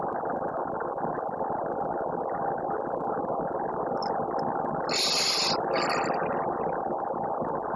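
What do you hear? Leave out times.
A steady low mechanical hum.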